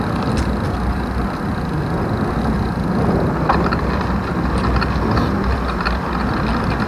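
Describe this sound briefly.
Riding a 2020 Trek Dual Sport 4 hybrid bicycle.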